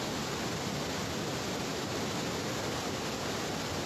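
A muddy river in flood rushing past: a loud, steady wash of fast-moving floodwater, swollen by heavy rain.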